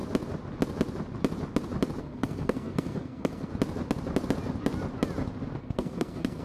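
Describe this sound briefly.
Fireworks barrage.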